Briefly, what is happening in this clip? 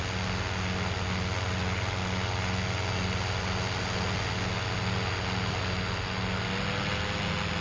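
Engine and propeller of a Cygnet light sport amphibian trike running at steady cruise power in flight, with constant wind rush over the microphone.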